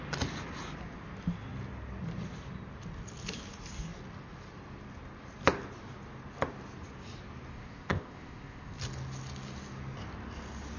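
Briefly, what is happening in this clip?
A kitchen knife slicing red chilli and spring onion on a wooden cutting board: irregular sharp knocks of the blade meeting the board, a handful of them much louder than the rest.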